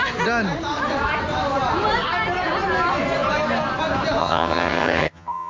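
Several people talking and laughing close by. About five seconds in, the voices cut off abruptly, and a steady high test-tone beep starts: the tone that goes with TV colour bars.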